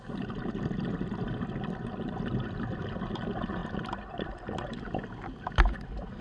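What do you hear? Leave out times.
Scuba breathing heard underwater.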